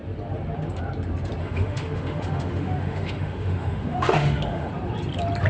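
Water sloshing and splashing in a plastic tub as an otter swims about chasing live fish, with a short voice-like sound about four seconds in.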